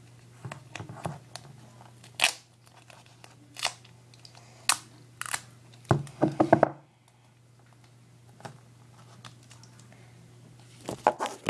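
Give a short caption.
Duct tape being torn and handled in a series of separate short rips, crinkles and clicks.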